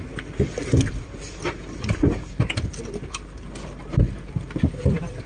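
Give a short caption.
Scattered light knocks, thumps and rustling from someone moving through a narrow aisle with bags and brushing past seats and luggage, at irregular intervals.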